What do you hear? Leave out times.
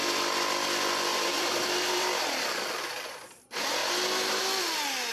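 Electric jigsaw cutting a plywood board, its motor running steadily under load.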